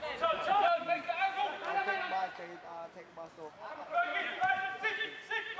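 Men's voices calling out to each other during play in a five-a-side football game, with no words coming through clearly.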